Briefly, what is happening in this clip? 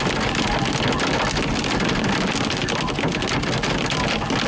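Hail and heavy rain pelting a moving vehicle: dense sharp clicks of hailstones over low road rumble.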